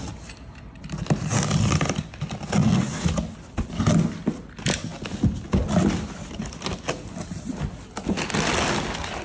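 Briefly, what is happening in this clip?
A cardboard box being unpacked: crumpled kraft packing paper rustling and crinkling, with cardboard flaps handled and a few knocks.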